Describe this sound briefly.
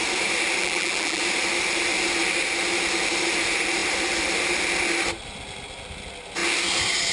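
Homemade turbocharger gas turbine's rotor winding down with a falling whine.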